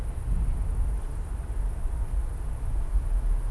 summer evening. thunderstorm rumbling far in the distance. no lightning. just distant murmur. moderate cricket activity. (roland r-07)